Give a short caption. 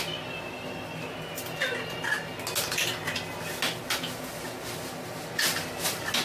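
Scattered light clicks and knocks of mixing bowls and a mixer being handled on a table, over a faint steady background hum.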